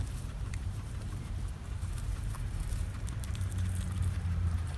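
Guinea pig eating hay, a faint, irregular run of small crunches and crisp rustles of dry grass stems as it chews and pulls at the pile.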